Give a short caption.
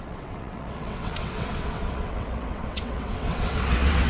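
EMD GP38 diesel locomotive, a 16-cylinder two-stroke, running as it approaches slowly at the head of a passenger train.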